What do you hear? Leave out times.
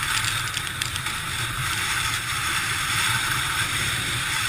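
Kite buggy running fast over wet sand: a steady rush of wind on the microphone with the rumble and hiss of the wheels on the wet beach.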